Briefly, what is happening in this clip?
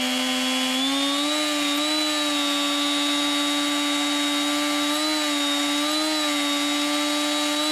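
Electric magnetic-base drill press running and drilling into cast iron, a steady motor hum.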